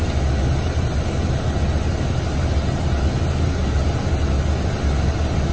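Engine idling with a steady low rumble.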